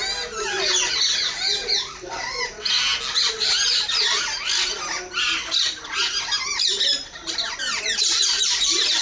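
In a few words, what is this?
parakeet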